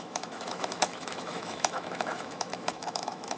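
Irregular small plastic clicks and handling noise as a nylon zip tie is fitted and pulled around the neck of a rubber balloon covering a model airplane's receiver.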